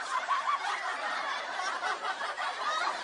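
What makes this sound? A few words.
laughter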